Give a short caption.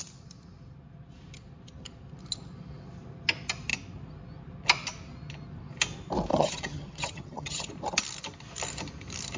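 Ratchet wrench clicking in repeated short strokes as the last exhaust bolt is tightened.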